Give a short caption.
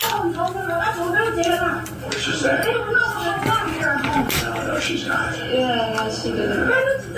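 Speech from a television playing in the room, with no words picked out.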